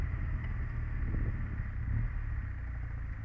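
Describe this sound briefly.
Royal Enfield single-cylinder motorcycle engine running at low revs, heard from the bike itself, getting quieter as the bike slows down.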